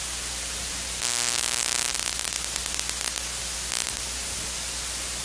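Steady electrical hiss with a low mains hum, broken about a second in by a loud burst of crackling static that breaks up into rapid crackles, and a second short crackling burst about three and a half seconds in.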